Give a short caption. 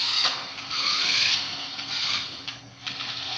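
Small electric motor and gears of a remote-control toy car whirring as it is driven, surging and easing off in short bursts with the pitch rising as it speeds up.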